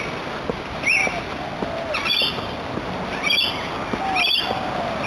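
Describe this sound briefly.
Birds chirping.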